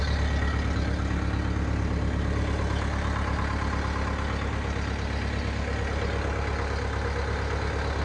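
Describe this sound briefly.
The skid steer loader's Isuzu diesel engine idling steadily.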